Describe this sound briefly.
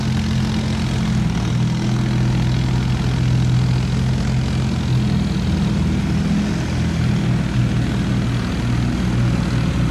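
Boat engine running steadily, a loud low drone with a few held tones.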